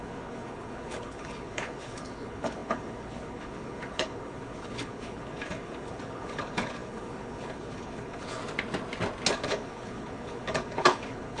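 Plastic parts of a Hamilton Beach Big Mouth juice extractor clicking and knocking as they are handled and fitted together: scattered light clicks, with a cluster of louder ones near the end, over a steady low hiss.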